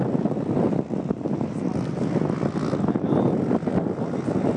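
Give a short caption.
Loud, steady driving noise of a car moving at speed, engine and road noise running unbroken.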